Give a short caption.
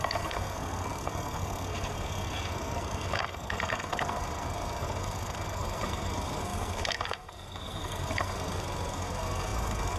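City traffic heard from a moving bicycle, with wind rumbling on the camera microphone throughout.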